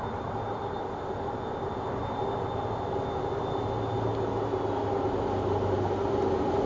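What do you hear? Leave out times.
Diesel shunting locomotive approaching and passing with a train of hopper wagons, its engine running.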